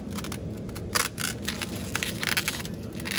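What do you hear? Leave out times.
Plastic food packaging crinkling in a hand.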